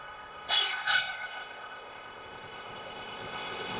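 ÖBB Taurus electric locomotive sounding its horn in two short blasts about a second in, then the rumble of its freight train growing louder as it approaches.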